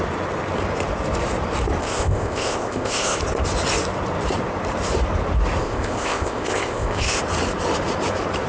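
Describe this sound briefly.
A cloth rubbing and wiping over the inside of a motorcycle helmet, across its EPS foam liner and plastic shell, in irregular scuffing strokes with short swishes. A few small knocks and bumps come from the helmet being handled and turned.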